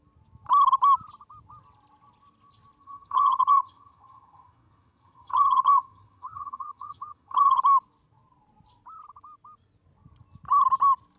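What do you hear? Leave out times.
Zebra dove (perkutut) singing.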